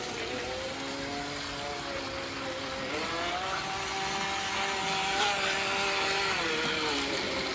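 Small electric motor and propeller of a Force1 Velocity H102 remote-control boat whining as it runs across the water. The pitch rises about three seconds in as the throttle is pushed, holds, then drops back near the end.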